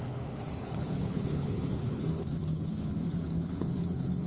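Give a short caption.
Off-road race trucks and an off-road buggy running at low engine speed as they drive slowly past one after another.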